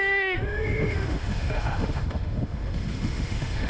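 A rider's long two-part shout in the first second or so, over steady wind rumble on the camera microphone and the rolling noise of mountain-bike tyres on a dirt trail.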